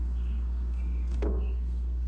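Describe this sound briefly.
Small birds chirping in short calls now and then over a steady low hum.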